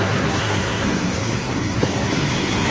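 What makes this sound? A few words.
traffic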